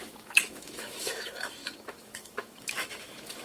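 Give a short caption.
Close-miked chewing and crunching of yeolmu kimchi bibimbap, with many quick crisp clicks from the crunchy young radish kimchi. A spoon scrapes and clinks in the wooden bowl and the stew pot, and a few louder mouth sounds stand out.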